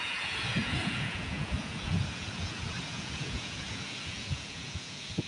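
Sea waves breaking and washing up a shingle beach of rounded pebbles: a rushing hiss that swells about half a second in, with gusts of wind buffeting the microphone.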